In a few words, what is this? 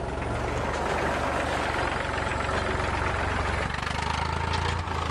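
tractor engine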